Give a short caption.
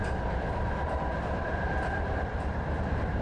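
PCC 7700-series tram running on its rails.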